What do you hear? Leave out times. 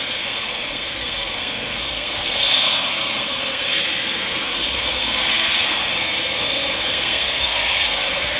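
Boeing 787 Dreamliner's GE turbofans at taxi power.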